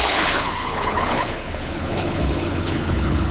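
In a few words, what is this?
car engine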